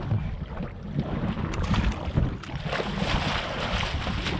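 Wind rumbling on the microphone over lake chop; from about three seconds in, a hooked king salmon thrashes and splashes at the surface as it is scooped into a landing net beside the boat.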